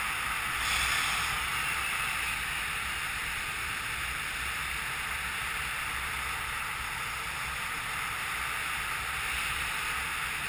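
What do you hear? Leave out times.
Steady wind rush over the camera's microphone during a speedriding flight.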